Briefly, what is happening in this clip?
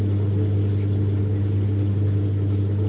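Siemens Siwamat IQ front-loading washing machine giving a steady low hum with fainter higher tones above it, unchanging throughout, while the drum stands still.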